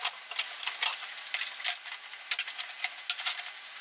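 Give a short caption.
Plastic scooter body panels and small parts being handled and fitted back on by hand: an irregular run of clicks, knocks, rattles and rubbing of plastic, busiest in a few spells.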